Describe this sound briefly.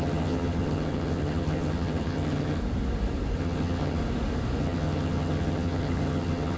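Steady rumble of a car driving at a constant speed on a paved road, engine and tyre noise heard from inside the cabin.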